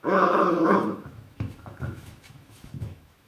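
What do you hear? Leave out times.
Bouvier puppy growling in short bursts while playing with a chew toy.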